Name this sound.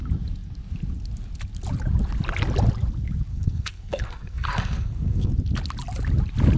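kayak paddle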